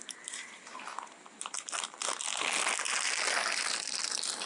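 Crinkling of the newspaper and plastic cover bags wrapped around hanging bitter gourds as a fruit is handled for harvest: a few light clicks, a sharp snap about two seconds in, then dense rustling for about two seconds.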